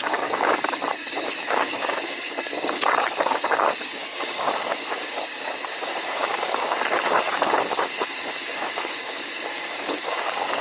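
Bicycle riding along a dirt woodland trail: tyres crunching over the ground with irregular rattles and knocks from the bike, louder bumps coming in clusters about a third of the way in and again past the middle.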